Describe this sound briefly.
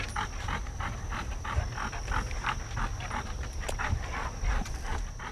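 A dog panting close to the microphone in quick, even breaths, over a steady high-pitched whine.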